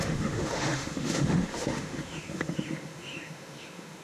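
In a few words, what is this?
wind noise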